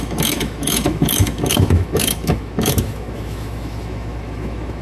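Hand ratchet with a Torx bit clicking in short strokes as a seat-rail bolt is tightened down, about three clicks a second for roughly three seconds, with one heavier knock near the middle, then it stops.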